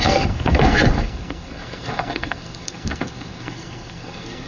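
Short crackles and clicks of boiled crawfish shells being handled and peeled by hand, mostly in the first second, then only a few faint ticks.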